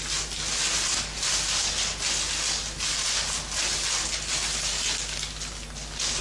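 Thin clear plastic gloves crinkling and rustling in irregular bursts as hands work hair dye through the hair.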